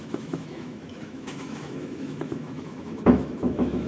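Green coloured pencil shading a word on a paper workbook page, a faint scratching of short back-and-forth strokes that gets louder about three seconds in.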